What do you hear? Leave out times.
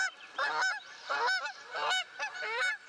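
A flock of geese honking in flight.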